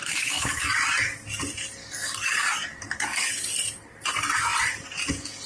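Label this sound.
stirring pan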